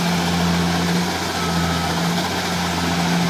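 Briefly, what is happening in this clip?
Kubota crawler combine harvester's diesel engine running steadily under load as the machine crawls through deep paddy mud.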